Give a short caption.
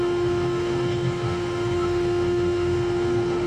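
CNC router spindle running with a steady whine while its engraving bit cuts lines into a wet stone slab.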